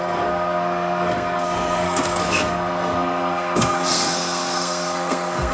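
ILPRA Speedy vacuum skin packaging machine running with a steady machine hum as its conveyor feeds trays in, with short hisses of air about two and four seconds in and a knock about three and a half seconds in.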